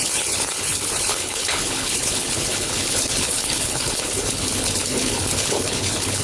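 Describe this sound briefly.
Tomato frying and sizzling in a pan with a sautéed chili, garlic, ginger and onion paste as it is stirred, with a steady sizzle and a utensil clicking against the pan now and then.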